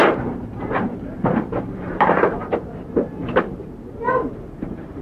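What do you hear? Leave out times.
A wooden door being banged on and rattled at its handle: a dozen or so irregular sharp knocks.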